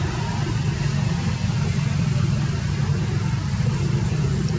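A steady low rumble of an engine running, with no change in pitch or level.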